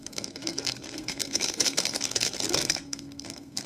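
Silver plastic seasoning sachets crinkling and crackling as they are handled in the mouth of an instant-noodle cup. The crackle is dense for about three seconds, pauses, and comes back in a short burst near the end.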